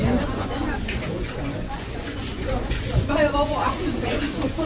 mettmann, markt
wochenmarkt morgens im frühjahr 07, gang um die kirche vorbei an diversen ständen
project: : resonanzen - neanderland - social ambiences/ listen to the people - in & outdoor nearfield recordings
marktplatz an der kirche, 19 April 2008